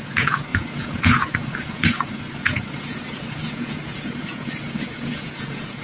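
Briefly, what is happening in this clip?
Hands working soft bread dough on a smooth countertop, pulling off a piece and rolling it into a ball.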